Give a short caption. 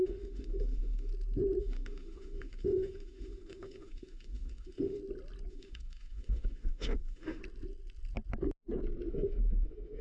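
Muffled underwater sound picked up by a submerged camera: water moving and bubbling.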